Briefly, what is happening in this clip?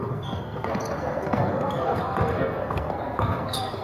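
Basketball game in a gymnasium: a ball bouncing on the hardwood floor, short high squeaks of sneakers on the court, and players, coaches and spectators calling out.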